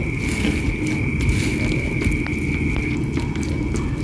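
Fried tempe being smashed into chilli sambal with a wooden pestle in a clay mortar: quiet, soft squashing, with two light clicks in the second half.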